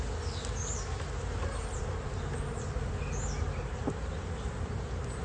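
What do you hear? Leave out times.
Honeybees humming steadily from an opened hive as the frames are worked, with a faint click or two of a metal hive tool against the wooden frames.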